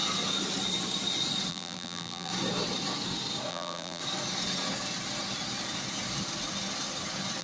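Band saw of a semi-automatic tissue-roll cutting machine running, a steady high whine over a low hum and noise.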